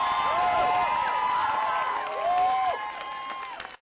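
Crowd cheering, whooping and clapping. It grows quieter near the end and cuts off abruptly.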